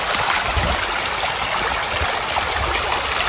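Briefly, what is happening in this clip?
Water rushing steadily down a narrow concrete drainage channel running full and fast.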